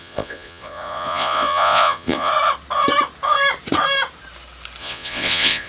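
A chicken calling, one long drawn-out note followed by several shorter ones, from about half a second in to past the middle. Dull thuds of a wooden treadle pestle pounding rice dough in a stone mortar land under it, the loudest a little before halfway.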